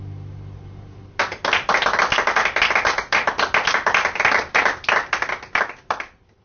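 The last chord of an acoustic guitar and electric bass rings and fades out. About a second in, a small audience starts clapping. The applause runs for about five seconds and is cut off abruptly.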